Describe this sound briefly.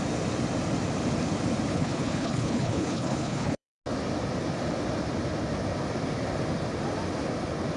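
Muddy floodwater rushing over the rocky spillway of a reservoir in a steady loud roar of cascading water.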